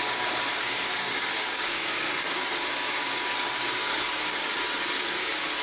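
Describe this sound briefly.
iRobot Roomba 675 robot vacuum running a spot clean over fine sand on a hard floor: a steady whir of its vacuum motor and brushes.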